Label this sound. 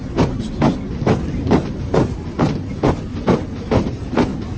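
marching beat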